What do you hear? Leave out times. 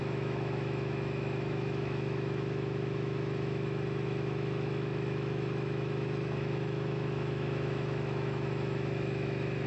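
2022 Triumph Street Twin's 900 cc parallel-twin engine under way.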